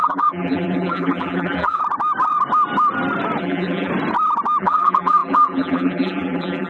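Zebra dove (perkutut) calling: three runs of quick, repeated cooing notes, a short one at the start and longer ones about two and four and a half seconds in, over a steady rushing hiss.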